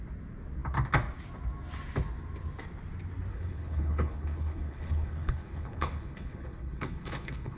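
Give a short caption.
Irregular knocks and clicks of tools and parts being handled during a vehicle repair, over a low background rumble.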